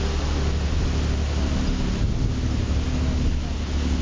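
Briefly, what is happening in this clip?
Shannon-class RNLI all-weather lifeboat pulling away under its twin diesel engines and waterjets: a steady low engine hum under the rush of its churning wash, with wind buffeting the microphone.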